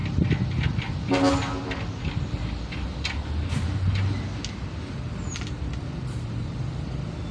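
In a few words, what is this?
hand tools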